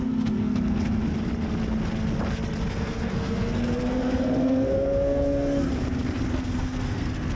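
BMW S1000RR's inline-four engine running hard on track, its pitch climbing through the middle, dropping about five and a half seconds in, then rising again near the end.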